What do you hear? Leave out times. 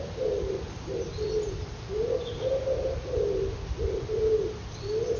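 A wood pigeon cooing: faint, low notes repeated in short phrases, one phrase after another. A few faint high chirps of small birds come in the background.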